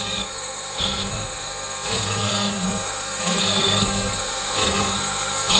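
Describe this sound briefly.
Stepper motors of a home-built painting robot driving its gantry and brush head in short moves.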